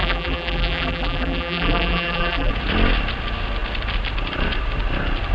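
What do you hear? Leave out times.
Dirt bike engine, faint and steady at low revs.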